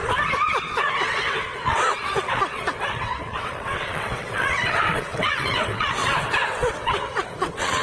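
People laughing.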